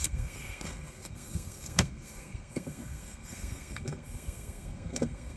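A few short plastic clicks and taps as a trolling-motor power plug is handled and fitted into its deck receptacle, the sharpest a little over one and a half seconds in, over a low steady rumble.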